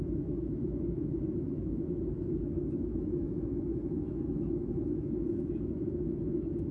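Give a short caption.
Steady cabin noise of a Boeing 737-800 in flight, heard from a window seat by the wing. It is an even, low drone of CFM56-7B engines and airflow, with no change in pitch or level.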